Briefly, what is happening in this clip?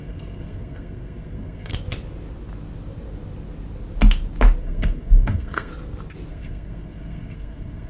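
Scattered clicks and scraping taps of a tool working pressed makeup out of eyeshadow palettes and onto a clear plate.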